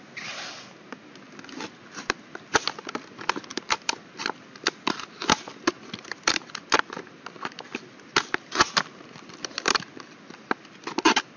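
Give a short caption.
Sharp clicks, knocks and clinks of ice being hacked out of a frozen plastic water bottle with a knife and dropped into a metal mug.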